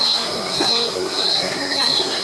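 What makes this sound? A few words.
cricket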